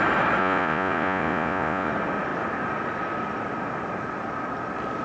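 Rumble of a train that has just passed, dying away into the distance and fading steadily throughout.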